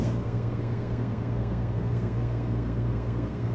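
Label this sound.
knife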